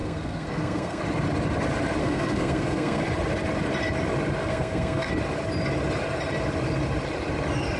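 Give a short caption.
Diesel engines of heavy trucks and cranes running steadily.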